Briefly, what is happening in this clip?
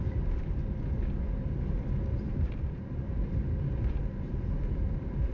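Steady cabin noise of an Airbus A320 heard from a passenger seat: a loud, even low rumble from the engines and airframe, with a faint steady whine above it.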